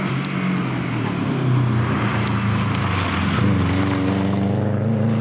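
Subaru Impreza rally car's flat-four engine passing by at speed, growing louder as it nears. The engine note rises and falls with throttle and gear changes, dipping about three seconds in and then climbing again as the car pulls away.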